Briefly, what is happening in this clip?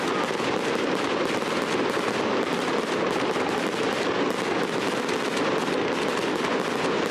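Professional aerial fireworks display: a dense, continuous barrage of shell bursts and crackling.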